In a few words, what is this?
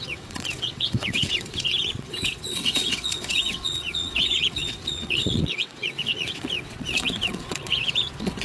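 duckling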